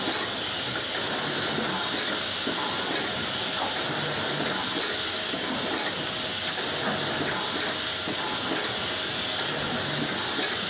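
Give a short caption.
A 10-station paper collating machine running: a steady hiss of air through its feed hoses over the machine's running noise.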